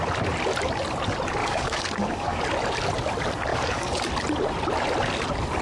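Kayak paddling on calm water: the paddle blade dipping and lifting, with many small irregular splashes and drips and water lapping at the hull.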